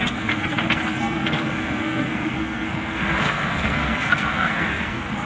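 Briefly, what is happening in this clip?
Komatsu PC78US excavator working.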